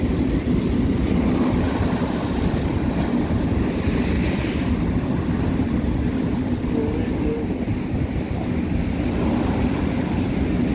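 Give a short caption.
Storm-driven sea surf breaking against the shore in strong wind: a steady low roar.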